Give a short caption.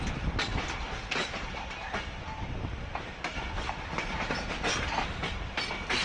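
Passenger train coach wheels clattering over rail joints and yard pointwork as the train pulls out, with irregular clacks over a steady low rumble, heard from aboard the moving coach.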